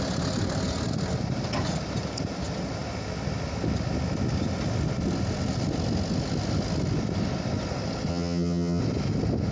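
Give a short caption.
Diesel engines of a JCB 3DX backhoe loader and a Mahindra 575 DI tractor running steadily as the backhoe loads soil into the tractor's trolley.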